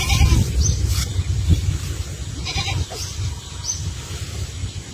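Livestock bleating: a short wavering bleat about half a second in, another near three seconds, and a third starting at the very end, over a low steady rumble.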